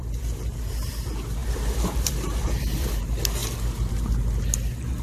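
Wind rumbling on the microphone over the wash of seawater against a concrete breakwater, with a few faint, brief clicks from about one and a half seconds in.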